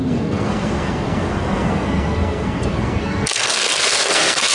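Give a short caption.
Steady low outdoor background noise.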